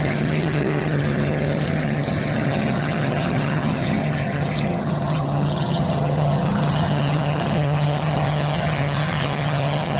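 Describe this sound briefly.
230cc four-stroke dirt bike engines revving on a dirt track. The pitch keeps rising and falling as the riders open and close the throttle.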